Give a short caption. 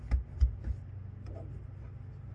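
A hand unscrewing the loosened belt tensioner's lower bolt by hand in the engine bay: faint rubbing and small scattered clicks of fingers and bolt against metal.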